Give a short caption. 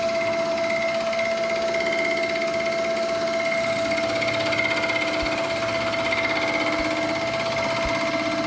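Vertical milling machine running a large disc cutter across the deck of a 1927 Chevy cast-iron engine block, taking a final facing cut. A steady whine with a constant pitch and no change in level.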